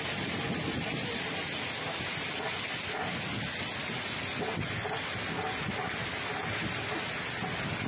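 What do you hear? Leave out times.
Heavy rain pouring down onto a flooded street, a steady hiss.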